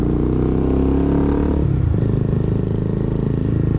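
Honda Twister 250's single-cylinder engine running through a megaphone exhaust while being ridden, accelerating with a rising note for about two seconds. The note then breaks off and settles lower and steadier.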